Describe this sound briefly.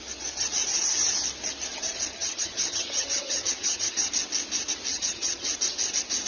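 Greater coucal nestlings begging while being fed.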